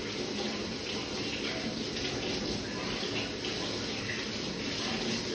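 Water running steadily from a faucet while hands are washed under it.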